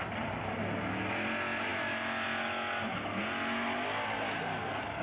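Lifted mud truck's engine revving hard at high throttle, its pitch climbing and holding high, dipping briefly about three seconds in, then climbing again.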